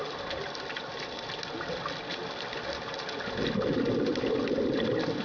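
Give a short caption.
Scuba diver breathing through a regulator underwater.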